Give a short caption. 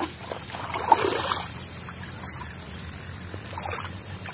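Steady high-pitched insect drone.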